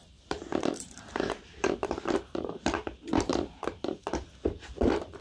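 Light rustling with small irregular clicks and knocks: toy props being handled by hand.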